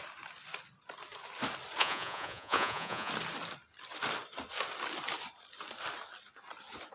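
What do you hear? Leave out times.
Brown honeycomb kraft-paper packing wrap crinkling and rustling as it is pulled apart and handled.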